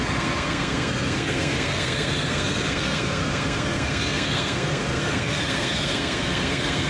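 Motor-driven sanding disc running steadily while the rubber Vibram sole protector and edge of a boot are sanded against it. A rougher grinding hiss rises and falls several times as the sole is pressed on and eased off.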